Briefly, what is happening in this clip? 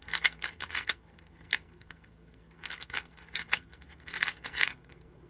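GAN 356 Air SM magnetic 3x3 speedcube being turned fast by hand during a solve: runs of quick plastic clicks and clacks as the layers turn and snap into place, broken by short pauses.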